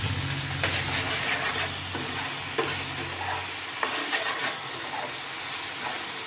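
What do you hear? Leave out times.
Onions, capsicum and sauces sizzling in a non-stick frying pan on a gas stove while a metal spoon stirs in the spices, with scattered clicks and scrapes of the spoon against the pan.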